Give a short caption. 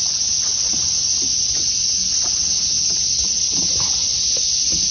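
Steady high-pitched drone of summer cicadas, with soft irregular footsteps of someone walking.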